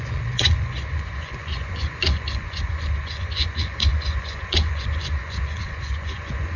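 Anti-seize being worked onto the threads of a steering inner tie rod: faint, irregular scratching with light clicks, a few of them sharper, over a low steady hum.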